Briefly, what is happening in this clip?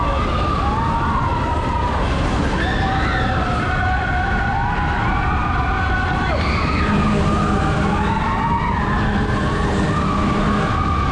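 Matterhorn fairground ride running at speed: riders screaming and whooping over a steady low rumble.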